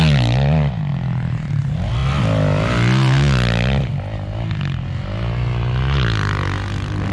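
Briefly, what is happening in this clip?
Motocross dirt bike engines revving up and down, rising and falling in pitch as the bikes ride the dirt track.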